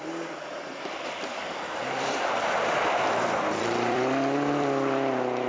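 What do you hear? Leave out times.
Rally car engines at full throttle on a snow stage, in three separate passes. First a car accelerating, its revs climbing and dropping again through several gear changes; after a sudden cut a green Volvo 240 sliding sideways past with its engine held steadily at high revs; after another cut a Peugeot rally car revving hard as it pulls away.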